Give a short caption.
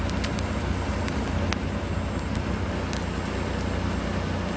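Ice-storm ambience: sparse faint ticks and crackles of freezing rain and ice on glazed branches and pavement, over a steady low hum.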